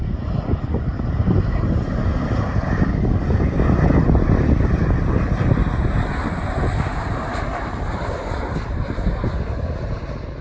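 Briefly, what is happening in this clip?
Twin-engine jet airliner on final approach passing the observer.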